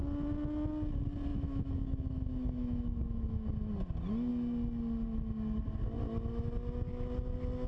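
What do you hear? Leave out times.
Sport motorcycle engine accelerating, heard from on the bike.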